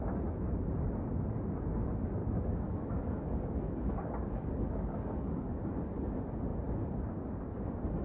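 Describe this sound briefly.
A train running: a steady, muffled rumble with a few faint clicks now and then.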